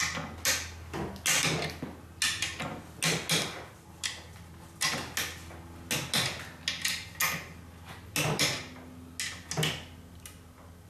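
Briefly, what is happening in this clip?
Ratcheting torque wrench turning propeller hub bolts, clicking in short irregular runs as each bolt is drawn down in turn. The bolts are being brought to an intermediate torque of about 18 newton meters in a star pattern, ahead of the final torque.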